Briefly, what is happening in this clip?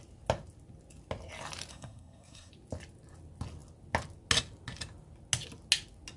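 A utensil stirring thick gochujang seasoning paste in a bowl, mixing in a drop of soy sauce to loosen it: irregular clinks and taps against the bowl, with a few brief scraping sounds.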